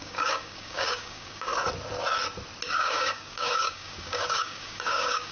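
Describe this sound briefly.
Chopped onion being scraped off a wooden cutting board into a hot frying pan, a dozen or so short scraping strokes over the steady sizzle of lamb pieces frying in melted lamb tail fat.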